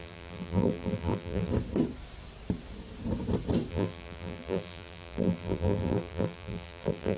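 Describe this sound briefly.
Knife blade cutting and scraping into a dry, crumbly bar of soap: an irregular run of soft crackling scrapes and crisp clicks as shavings break off.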